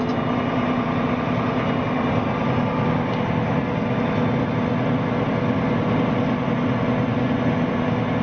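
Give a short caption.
CLAAS combine harvester running, heard up close at the side of the machine by its belt drives: a loud, steady mechanical drone with several held steady tones and no change in speed.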